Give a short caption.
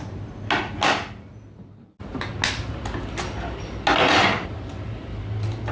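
Knocks and clicks of a plastic food container and its snap-on plastic lid being handled and pulled off, with a metal spoon clinking.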